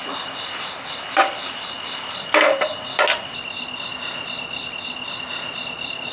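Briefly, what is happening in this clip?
Crickets chirring steadily: one continuous high trill and a lower, pulsing chirp.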